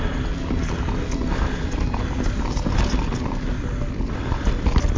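Mountain bike, a Canyon Strive, clattering over a rough dirt trail: dense knocks and rattles from tyres hitting rocks, chain slap and the frame. Heavy wind rumble on the GoPro's microphone underneath.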